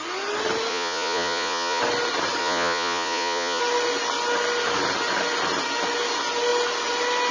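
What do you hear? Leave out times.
A couple of clicks.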